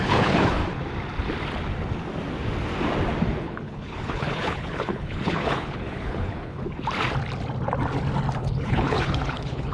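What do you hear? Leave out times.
Water splashing and lapping around a kayak, with wind buffeting the microphone.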